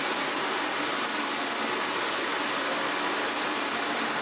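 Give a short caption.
UV flatbed printer running, its print-head carriage shuttling back and forth over a large plastic sheet.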